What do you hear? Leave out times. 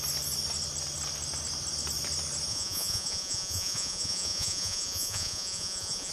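Night jungle insect chorus: a steady high-pitched trill of many insects.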